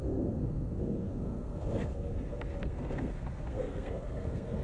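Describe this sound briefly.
Wind buffeting the microphone, a loud steady low rumble.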